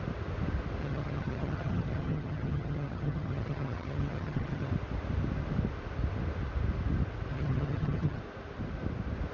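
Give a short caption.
Wind buffeting an outdoor microphone: a gusty, rumbling noise that rises and falls throughout.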